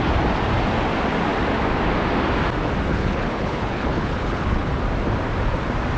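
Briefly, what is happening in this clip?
Steady rush of a shallow, rocky river flowing over stones.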